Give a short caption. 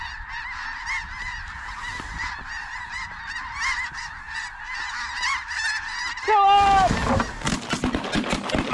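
A huge flock of snow geese calling overhead, a dense steady din of honking.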